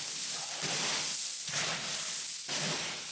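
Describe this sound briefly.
Dry mixed grain (barley, oats, wheat and sunflower seeds) being stirred by a gloved hand in a tub: a continuous rustling hiss of shifting kernels with irregular swishes as the hand sweeps through.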